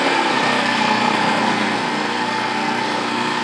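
Westinghouse iGen1200 inverter generator's small four-stroke engine running steadily just after starting, its pitch having risen and levelled off.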